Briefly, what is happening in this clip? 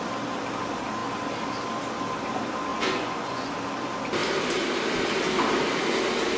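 Fidia automatic brochure folding and gluing machine running, a steady mechanical clatter with a constant hum and many small clicks.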